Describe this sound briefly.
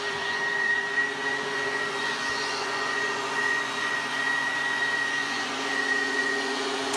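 Hoover Junior U1012 upright vacuum cleaner running steadily on its hose tools, its brush belt lifted off the spindle: a motor hum under a constant high whine, the lower notes wavering slightly as the tool is worked.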